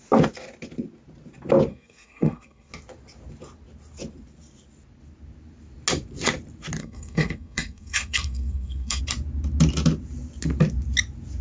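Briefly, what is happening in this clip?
Clicks and knocks from a screwdriver and hands working a tweeter's mounting screws loose and lifting the tweeter out of a wooden speaker cabinet.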